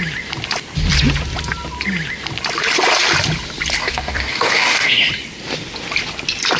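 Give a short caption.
Small birds calling now and then.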